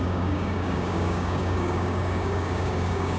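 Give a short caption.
Kubota combine harvester running steadily at work, a loud constant engine drone with machinery noise over it.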